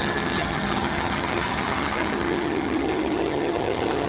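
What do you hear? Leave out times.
Diesel multiple unit running along the platform with its underfloor diesel engines working.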